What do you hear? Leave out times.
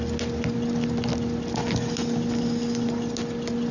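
Lock pick scratching and clicking against the pins inside a lock cylinder held under tension with a tension wrench: small, irregular ticks.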